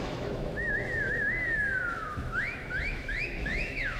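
Person whistling: a warbling note, then one long falling whistle, then four quick rising whistles in a row.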